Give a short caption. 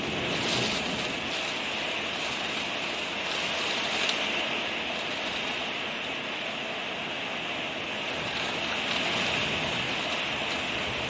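Torrential rain pouring down in a steady hiss, heard through a mobile phone's microphone.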